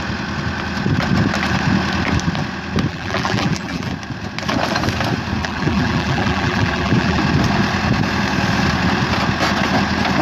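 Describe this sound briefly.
Caterpillar 428C backhoe loader's diesel engine running steadily while the backhoe bucket digs and levers at a large poplar stump, with scattered sharp cracks and knocks from roots, wood and soil throughout.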